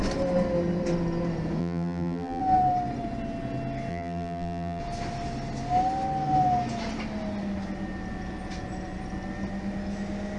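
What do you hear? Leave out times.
MAN NG 273 M18 articulated bus with LPG engine and Voith automatic gearbox, heard from inside: the engine's pitch falls in steps.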